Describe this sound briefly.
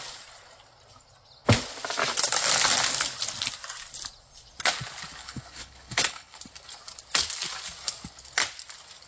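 Axe chopping into a standing dead tree of soft, punky wood.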